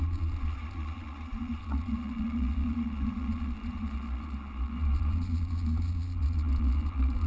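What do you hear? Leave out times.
Jeep Wrangler JK engine running as it drives a dirt trail, its pitch rising and falling with the throttle over a heavy low rumble.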